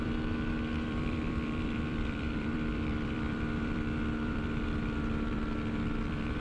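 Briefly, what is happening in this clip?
Honda CB300F Twister's single-cylinder engine held at high revs in sixth gear at about 160 km/h, a steady drone with wind rush over the microphone.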